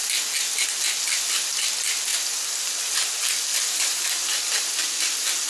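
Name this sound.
frying food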